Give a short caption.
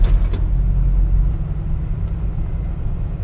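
Isuzu truck driving slowly, heard from inside the cab as a steady low drone.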